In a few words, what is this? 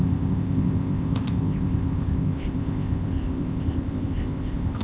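computer mouse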